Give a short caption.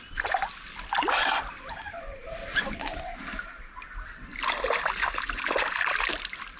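Water splashing and sloshing at the side of a kayak in short, irregular splashes as a hooked Australian bass jumps and thrashes at the surface.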